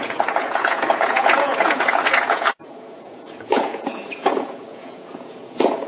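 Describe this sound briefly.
Tennis rallies on a clay court.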